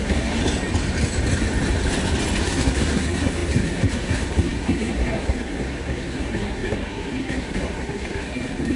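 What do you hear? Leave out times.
Indian Railways passenger coaches rolling past with a steady rumble and wheel clatter.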